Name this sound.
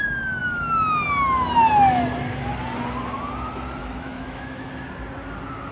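siren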